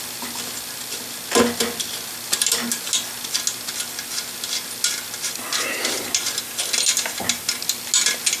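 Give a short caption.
Light, irregular metallic clicks and taps of a wrench working the last mounting bolt of a drill press motor, with a few sharper knocks as the bolt and the motor shift against the mount.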